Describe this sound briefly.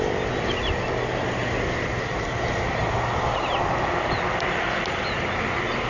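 Twin PT6A turboprops of a Beechcraft King Air 350i running at taxi power: a steady rushing hiss with a high turbine whine.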